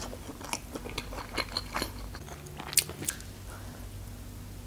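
Close-miked eating of a skewered grilled sausage: wet chewing and biting with sharp mouth clicks, the loudest about three seconds in.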